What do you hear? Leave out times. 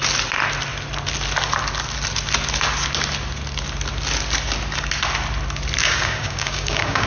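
Clear plastic wrapping film crinkling and crackling in irregular bursts as hands handle and pull at it around wooden curtain rod parts and rings.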